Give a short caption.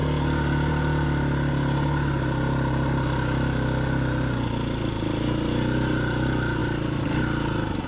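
Motorcycle engine running on a ride, its pitch rising and falling as the throttle opens and closes.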